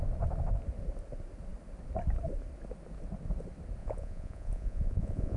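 Muffled low rumble of river water moving around a submerged camera housing, with a few faint clicks and knocks.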